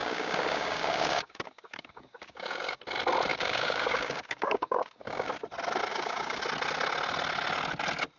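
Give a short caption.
Hand woodworking on a joint.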